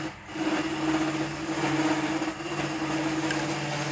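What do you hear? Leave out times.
Wood lathe running with a steady motor hum while a hand-held turning chisel scrapes and cuts the spinning wood, throwing off shavings.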